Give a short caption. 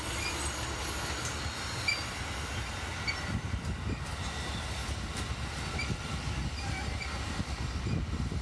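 Amtrak Downeaster passenger coaches rolling past as the train slows to a stop, a steady low rumble of wheels on rail with scattered brief high squeals from the wheels.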